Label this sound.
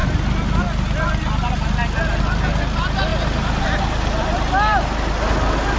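crowd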